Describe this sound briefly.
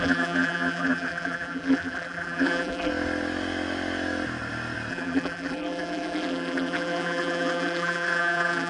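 Honda XR250 Tornado's single-cylinder four-stroke engine, ridden hard on a dirt motocross track and heard from a camera mounted on the bike.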